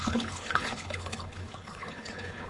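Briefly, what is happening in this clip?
Water sloshing and trickling in a sink as crappie fillets are handled in their soaking water, with a few small splashes.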